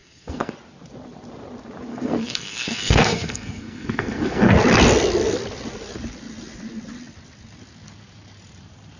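A mountain bike rolling past close by: tyre noise builds, a sharp thump comes about a third of the way in, a second loud rattling stretch follows a couple of seconds later, and then it fades away.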